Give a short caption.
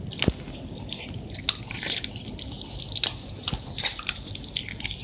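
A Shiba Inu gnawing a dog chew stick: irregular biting clicks and crunches, sometimes several close together.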